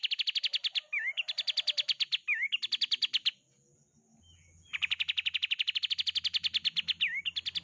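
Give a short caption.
Olive-winged bulbul (kapas tembak) singing its fast, rolling 'ngebren' trill.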